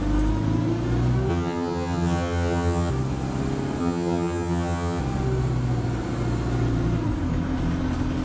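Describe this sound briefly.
Alexander Dennis Enviro200 bus heard from inside the passenger saloon while driving.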